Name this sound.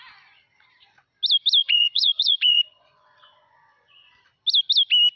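songbird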